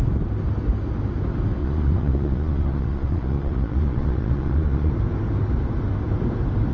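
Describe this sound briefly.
Steady low rumble of tyre and engine noise inside a car's cabin as it drives along a highway.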